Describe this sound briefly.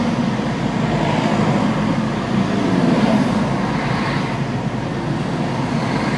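Steady traffic hum heard from inside a car in a jam.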